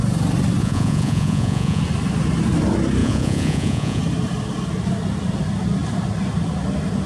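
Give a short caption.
Road traffic passing: motor vehicles' engine rumble swelling and fading as they go by.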